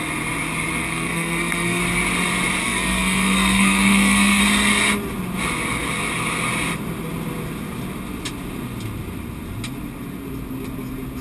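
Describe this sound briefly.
Renault Clio 172's 2.0-litre four-cylinder engine heard from inside the cabin under hard driving.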